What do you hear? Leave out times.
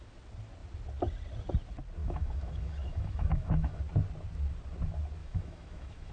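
Low rumble of water and wind against a plastic fishing kayak, broken by several sharp knocks of gear and hands against the hull.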